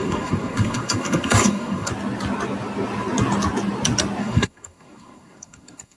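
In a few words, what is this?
cough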